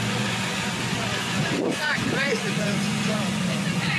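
A vehicle engine idling with a steady low hum, and voices talking briefly around the middle.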